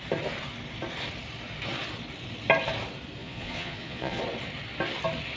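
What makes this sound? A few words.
frying food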